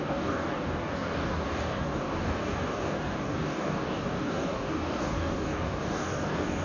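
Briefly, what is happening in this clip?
Loud, steady running noise inside an 81-717/714 'Nomernoy' metro car moving through the tunnel.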